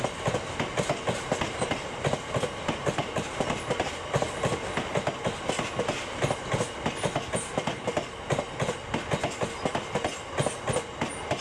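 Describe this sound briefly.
A long rake of GBRf freight box wagons rolls past with a rapid clickety-clack of wheels over the rail joints.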